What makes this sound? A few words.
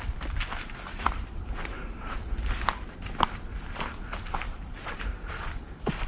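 footsteps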